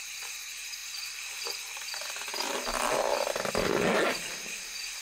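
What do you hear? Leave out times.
Crickets chirping steadily, with a few faint clicks of handling.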